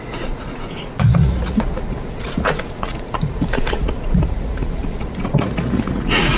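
Close-miked chewing and biting into a chocolate-iced sprinkle doughnut, with small wet mouth clicks. A dull thump about a second in is the loudest sound, and a short hiss comes near the end.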